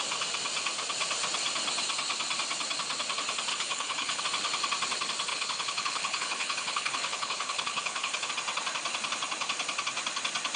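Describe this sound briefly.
Miniature live-steam GWR 14xx tank locomotive.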